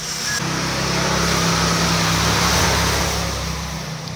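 Power drill spinning the flywheel of a Honda GX160 engine through a shaft on the flywheel nut, turning the magnet past the pickup to test the new CDI ignition for spark. A steady motor run starting about half a second in, swelling and then easing off near the end.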